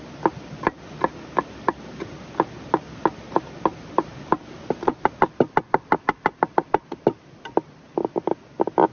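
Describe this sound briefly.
Chef's knife cutting a green chili pepper on a wooden cutting board.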